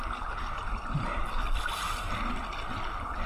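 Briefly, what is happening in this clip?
Sea water sloshing and gurgling against a kayak's hull as it moves out through small ocean waves, with small irregular splashes over a steady hiss.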